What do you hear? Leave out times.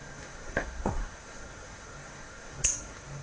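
Plastic clicks and snaps from Tamiya track pieces being handled and fitted together.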